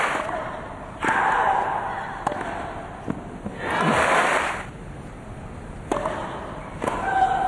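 Tennis crowd clapping and cheering in short swells between points, and the sharp pops of a tennis ball struck by rackets, two hits about a second apart near the end.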